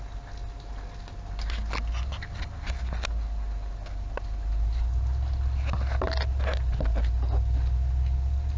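Handling noise as the padded kneeboard is lifted off a knee scooter's frame: a few sharp clicks and knocks, the loudest about six seconds in, over a steady low rumble.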